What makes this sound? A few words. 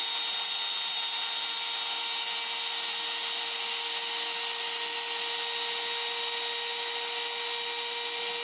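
router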